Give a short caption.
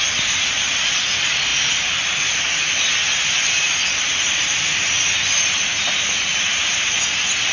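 A large flock of European starlings calling together in the treetops: a steady, dense, hissing chatter of many overlapping voices.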